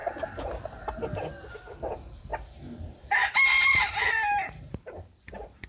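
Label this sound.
rooster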